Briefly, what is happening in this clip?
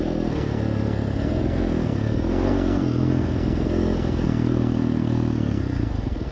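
Dirt bike engine running under the rider, its pitch rising and falling with the throttle over rough ground.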